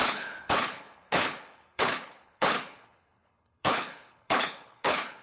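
Eight handgun shots: five at an even pace about two-thirds of a second apart, a pause of over a second, then three more at the same pace. Each shot trails a short echo.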